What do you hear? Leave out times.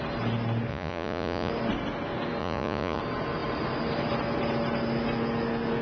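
Anyang hydraulic briquetting press running while it compresses aluminium chips into briquettes.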